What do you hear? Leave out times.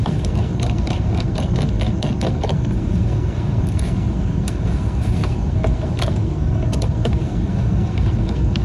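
Scattered small clicks and taps from hands and a small tool handling the opened ThinkPad X1 Carbon laptop's chassis and internal parts, over a steady low hum.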